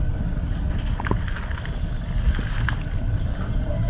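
Low steady rumble of an electric commuter train, heard from inside the cab as it starts pulling away from the platform, with a few faint clicks.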